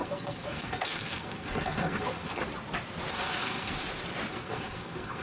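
Split firewood sticks knocking and clattering as they are laid by hand between bricks to build a fire: a few sharp wooden knocks, the loudest about half a second in.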